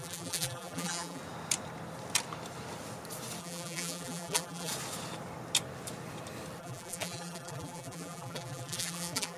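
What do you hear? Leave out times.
Scattered light metal clicks and clinks from a socket wrench and extension turning the fuel rail bolts a half turn at a time, over a faint steady low hum.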